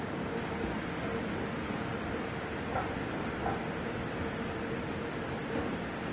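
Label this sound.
machinery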